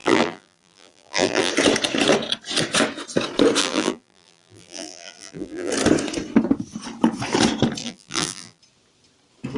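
Cardboard laptop box and its cardboard inner tray being handled: scraping, rubbing and knocking in several bursts with short pauses between.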